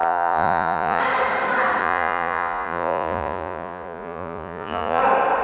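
A volleyball being struck during play, with dull thuds ringing in a gym hall while players' voices call out.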